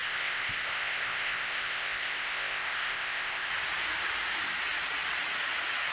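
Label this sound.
model train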